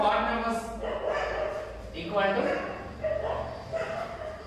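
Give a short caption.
A man's voice talking, the same speech pattern as the surrounding lesson narration, in words the recogniser did not write down.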